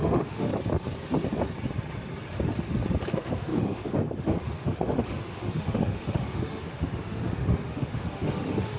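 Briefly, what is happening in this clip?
Vehicle running along a rough dirt road, with wind buffeting the microphone and uneven jolts and rattles from the ride.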